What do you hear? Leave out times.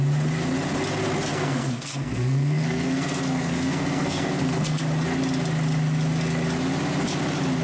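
Rock buggy's engine revving up and dropping back again and again as it crawls up a boulder ledge.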